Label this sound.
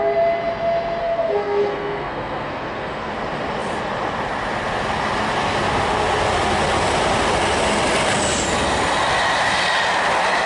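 diesel locomotive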